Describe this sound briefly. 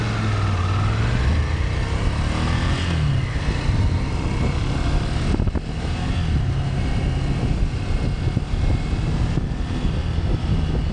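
Ducati Scrambler's L-twin engine running while riding, heard from the rider's own bike along with a rush of wind and road noise.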